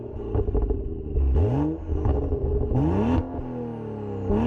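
Exhaust of a BMW F30 335i with the N55 turbocharged 3.0-litre straight-six, revved in four quick blips while standing still, each climbing and falling back to idle. Each blip comes with a sharp crack from the exhaust.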